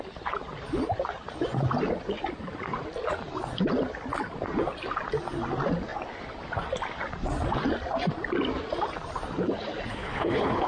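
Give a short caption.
Kayak paddle strokes in calm river water: the blades dipping and pulling through, with irregular small splashes, drips and gurgles from each stroke.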